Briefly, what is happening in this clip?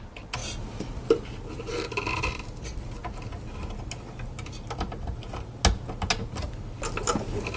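Power-supply cables and their plastic connectors clicking and clattering as they are handled and plugged into a motherboard: a string of irregular sharp clicks and knocks.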